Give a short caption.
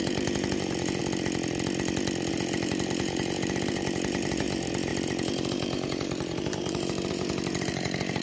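Two-stroke chainsaw cutting into an ash trunk at full throttle.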